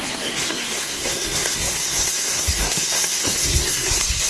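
Fly reel's click-and-pawl ratchet ticking steadily, about three to four clicks a second, starting about a second in, over wind buffeting the microphone.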